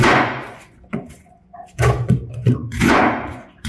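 Kitchen knife cutting through an onion on a plastic cutting board: four cuts with pauses between, each a sharp stroke that dies away quickly.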